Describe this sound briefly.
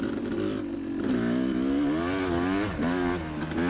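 Yamaha YZ250X single-cylinder two-stroke dirt bike engine being ridden hard, revving up and dropping back over and over.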